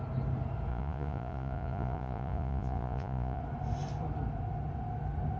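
Hokuriku Shinkansen train heard from inside the cabin while running at speed: a steady low rumble with a whine that rises slowly in pitch. A couple of light clicks come about two and a half to three and a half seconds in.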